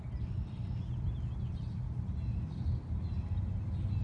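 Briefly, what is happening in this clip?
Steady low rumble of wind on the microphone.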